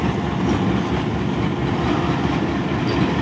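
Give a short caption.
Diesel engine of a Pakistan Railways GMCU-15 shunting locomotive running steadily as it moves past, a continuous rumble with a fast, even low throb.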